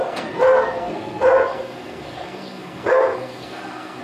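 A dog barking four times in single sharp barks, three close together and the last about a second and a half later.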